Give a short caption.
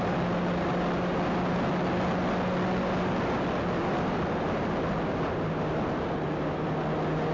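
A vehicle's engine droning at a steady cruise.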